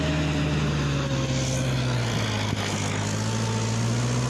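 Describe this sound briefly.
Tractor engine working a rotary tiller through a flooded paddy field.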